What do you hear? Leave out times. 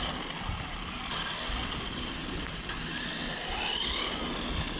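Traxxas Bandit VXL RC buggy's brushless motor and freshly fitted 35-tooth pinion gear whining in short throttle bursts, each rising in pitch.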